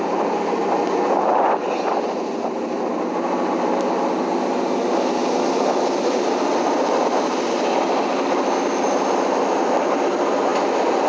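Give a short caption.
Train running along the track: a steady rumble and rattle of wheels on rails.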